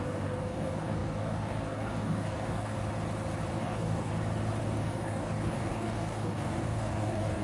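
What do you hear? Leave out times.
Kubota DC-105X rice combine harvester's diesel engine running steadily under harvesting load, with a thin steady whine from the threshing machinery. It grows slightly louder and hissier over the stretch.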